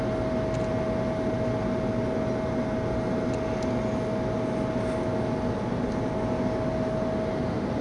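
Steady mechanical hum over a noisy rush, with one constant high whine held at a single pitch throughout.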